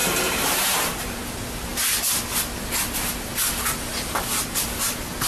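Light rustling and a scatter of small clicks and scrapes, about ten in the last four seconds, over a faint steady hum.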